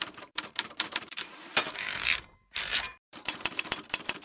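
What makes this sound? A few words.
typewriter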